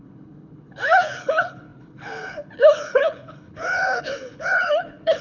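A person sobbing: a string of short, gasping, high-pitched crying bursts with a wavering, breaking voice, starting about half a second in.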